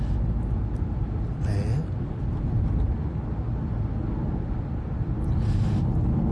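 Steady low rumble of a car's cabin while driving, with a short cough-like sound from the passenger a little before the end.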